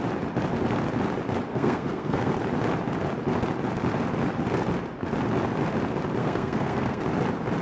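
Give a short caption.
Daytime fireworks barrage: detonations so rapid and dense that they merge into one continuous loud rumble.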